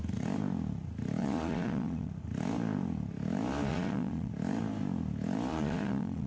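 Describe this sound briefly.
Honda CRF150's single-cylinder four-stroke engine, bored and stroked up to 230 cc and breathing through a new GP7 aftermarket exhaust, running on the test after the rebuild. It idles briefly.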